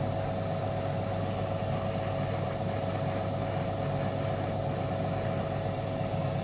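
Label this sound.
airbrush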